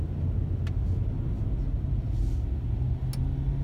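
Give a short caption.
A car's engine and road rumble heard from inside the cabin as the car pulls away from a traffic light and slows again in traffic.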